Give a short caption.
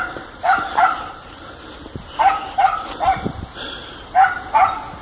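A dog barking in about ten short barks, in clusters of two or three with pauses between: a hunting dog giving voice while trailing a rabbit's scent.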